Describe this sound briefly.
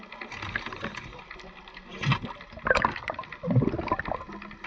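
Scuba diver breathing through a regulator underwater.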